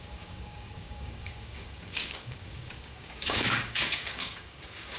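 Wet snakehead fish slapping and knocking on a tiled floor as they are handled and laid down. A few short bursts, the loudest a little past halfway.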